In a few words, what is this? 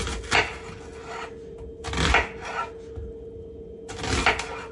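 knife chopping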